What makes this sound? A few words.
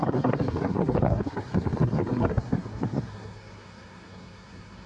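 vehicle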